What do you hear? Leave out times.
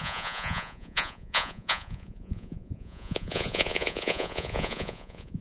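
Dry roasted peanuts in their shells and hot sand rattling in a wire-mesh skimmer as it scoops through a pan of sand and tips the nuts into an aluminium bowl.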